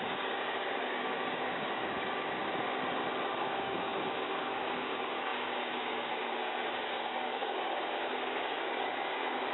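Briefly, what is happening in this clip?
CMI Hurricane C250 tracked forestry mulcher running under load, its front mulcher head grinding wood and brush into chips: a loud, steady machine noise.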